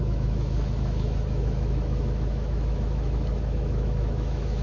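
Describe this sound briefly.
Honda EK9 Civic Type R's 1.6-litre B16B four-cylinder, fitted with a Fujitsubo exhaust manifold and muffler, idling steadily, heard from inside the cabin.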